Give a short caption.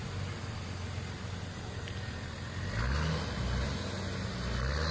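Nissan Patrol's 4.2-litre engine idling.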